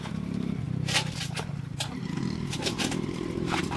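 A motor running steadily, with scraping and a series of sharp knocks and clatter over it.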